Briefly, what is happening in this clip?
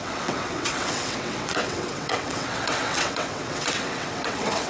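A pen stylus tapping on an interactive whiteboard, a dozen or so quick, irregular clicks while paging through slides.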